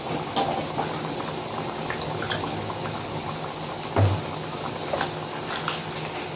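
Coconut-milk curry broth simmering in a wok while shredded chayote is stirred in with a silicone spatula. There is a steady low bubbling with scattered light scrapes and clicks, and one louder thump about four seconds in.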